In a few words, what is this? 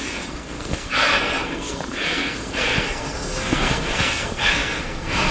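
breathing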